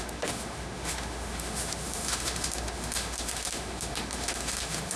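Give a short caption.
Light rustling of a paper pop-up greeting card being handled and unfolded.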